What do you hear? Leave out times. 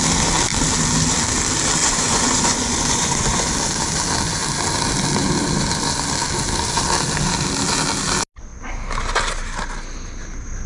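Butter-basted softshell crabs sizzling on a hot charcoal grill grate, with a few sharp clicks.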